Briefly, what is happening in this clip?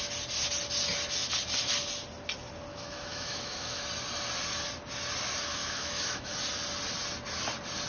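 Fine-grit sandpaper disc rubbed back and forth by hand over a shellac-coated rosewood veneer, flatting the finish to level out brush strokes.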